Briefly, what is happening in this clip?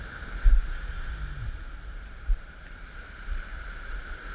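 Wind buffeting a GoPro microphone in uneven gusts, a few of them loud, over the steady wash of surf breaking on the beach.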